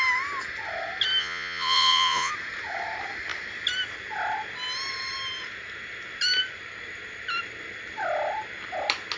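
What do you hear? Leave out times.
Kittens meowing.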